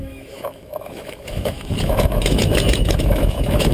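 Voices, then from about two seconds in a loud low rumbling noise with scattered sharp clicks.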